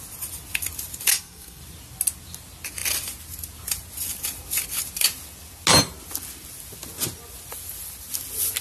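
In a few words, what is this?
metal file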